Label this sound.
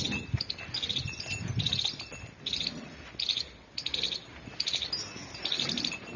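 cow bells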